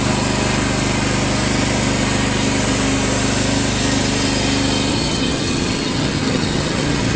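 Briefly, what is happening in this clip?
Wood-Mizer LX55 portable band sawmill running steadily on its 14 hp engine.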